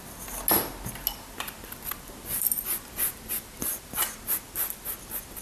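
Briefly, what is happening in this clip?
Hard tool chipping and cracking at an iPhone 13's thick back glass to break it loose: a few sharp separate cracks.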